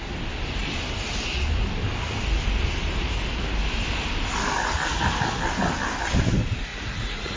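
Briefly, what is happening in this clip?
City street ambience.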